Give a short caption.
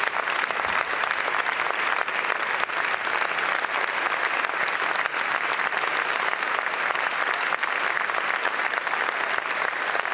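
A large assembly of parliamentarians applauding, many on their feet: dense, steady clapping that holds at one level throughout, a standing ovation.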